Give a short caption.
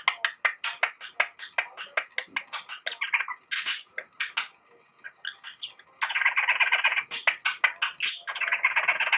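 Budgerigar warbling: fast runs of clicks and chirps.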